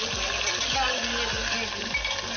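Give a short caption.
Raw mutton pieces sizzling as they fry in hot oil with onions in a clay cooking pot, the first searing of the meat for a mutton karahi. A metal spatula stirring through them scrapes and clicks against the pot again and again.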